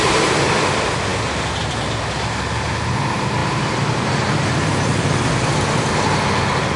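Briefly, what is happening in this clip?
Inside a 2011 NABI 416.15 (40-SFW) transit bus, its Cummins ISL9 diesel engine and ZF Ecolife six-speed automatic transmission running, a steady low engine drone with road noise.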